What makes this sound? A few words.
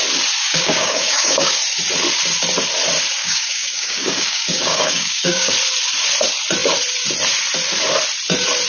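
frying meat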